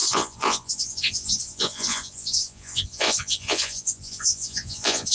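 Chef's knife chopping garlic on a wooden cutting board: two or three chops at the start, then a few scattered light knocks and taps.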